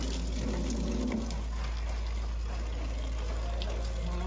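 Water running and splashing as a large batch of grated bottle gourd is rinsed, with a brief knock about a second in.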